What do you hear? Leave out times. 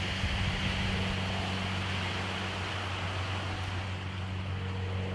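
An engine running with a steady low hum that slowly grows louder, over a constant wash of noise.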